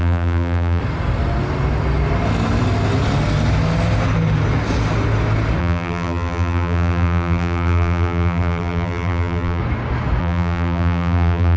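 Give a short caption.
Dense city road traffic: a steady low drone of engines and tyres from slow-moving cars, trucks and buses.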